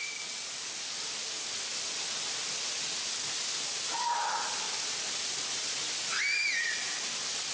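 Steady hiss of heavy rain pouring down. About six and a half seconds in, a child's short high cry rises and falls over it.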